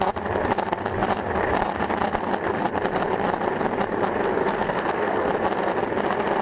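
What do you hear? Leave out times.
Longboard's urethane wheels rolling fast over rough asphalt, a loud, steady roar heard right at the wheel.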